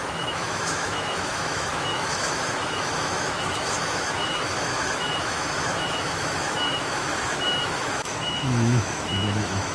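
Cicadas calling in a steady pulsing rhythm, about two short pulses a second, over the even hiss of heavy rain.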